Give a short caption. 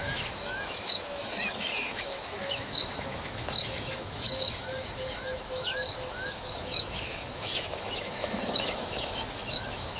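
Animal calls in the bush: many short chirps and whistled notes overlapping.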